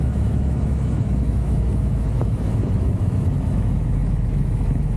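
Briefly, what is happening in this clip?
Motor scooter engines running steadily while riding in a group, a constant low hum of engine and road noise.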